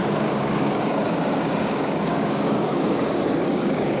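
Helicopter coming in to land close by, its rotor and turbine engines running steadily and loud, with the dense rushing noise of the rotor wash.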